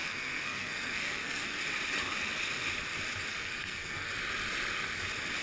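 Steady rush of churning whitewater spilling over a man-made weir.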